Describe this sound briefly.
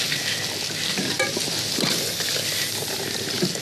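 Soft rustling of leaves with a few short, sharp snips of small pruning shears cutting leaves from a greenhouse plant.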